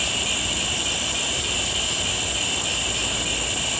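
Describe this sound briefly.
Steady high-pitched chorus of insects trilling without a break, two pitches sounding at once, one very high and one a little lower.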